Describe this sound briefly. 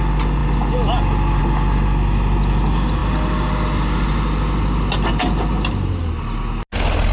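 JCB backhoe loader's diesel engine running steadily while the backhoe works a sand pile.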